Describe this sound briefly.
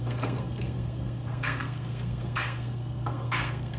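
Cordless drill backing out the screws of a cabinet door's hardware in short runs, with clicks and knocks of screws and metal hardware.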